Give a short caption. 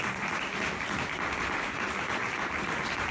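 Audience applauding.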